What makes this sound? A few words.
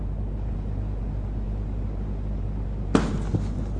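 hum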